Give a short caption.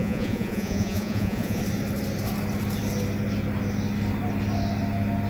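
A steady low mechanical hum, unchanging throughout, with faint short wavering notes above it now and then.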